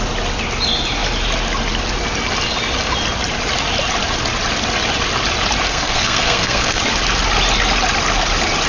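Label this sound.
water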